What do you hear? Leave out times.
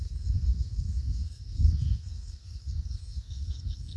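Steady high drone of insects, with birds chirping and trilling now and then, over a low, uneven rumble of wind on the microphone.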